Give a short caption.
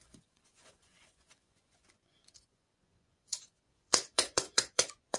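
Hands handling plastic fashion dolls and pulling a fabric doll dress off, with faint rustles and taps.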